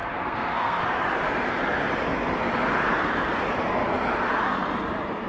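Engine noise of a passing vehicle, swelling to a peak in the middle and fading away again.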